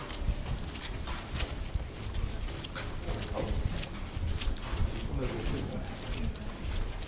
Dambovicioara Cave, Romania
Visit to the Dambovicioara Cave, led by a 14 yr old girl.